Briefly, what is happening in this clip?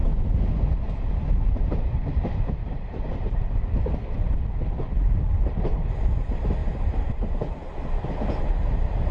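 A DEMU train running at speed, heard on board: steady running rumble with the wheels clattering over the track.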